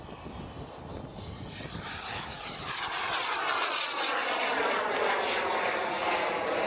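Black Mamba microturbine of an RC Mirage F1 model jet on a flypast. The turbine's rushing roar and whine grow louder as it approaches, then the whine falls steadily in pitch as the jet passes and moves away.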